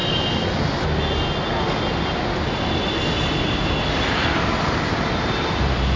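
Steady road traffic noise, a continuous low rumble.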